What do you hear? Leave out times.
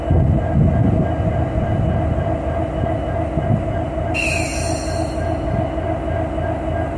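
EMD SD70M-2 diesel locomotive's two-stroke V16 engine idling at standstill, a steady low rumble with a constant hum.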